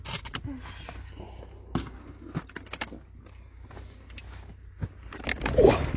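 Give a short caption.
Handling noises at a Range Rover L322's open front door: scattered clicks, knocks and rustling as someone gets into the seat.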